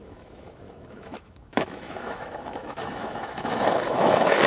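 A skateboard on rough concrete: a sharp clack of the board a little under two seconds in, then its wheels rolling over the concrete, growing louder as it comes closer.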